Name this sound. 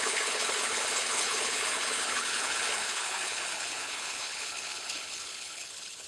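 lathe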